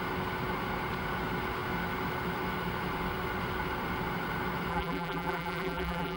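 Steady mechanical hum under an even hiss, with a constant humming tone; no separate raindrop taps stand out.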